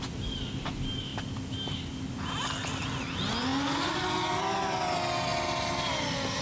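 A faint motor engine comes up about two and a half seconds in. Its pitch rises as it speeds up, then holds fairly steady with a slight dip near the end.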